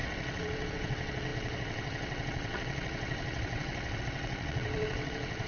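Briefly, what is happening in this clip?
Compact tractor engine running at idle as the tractor reverses up to a 3-point grader blade to hook it with a quick hitch.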